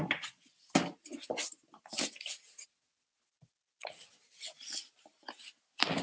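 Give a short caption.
Scattered short rustles and bumps of a thick hardcover book being picked up and handled.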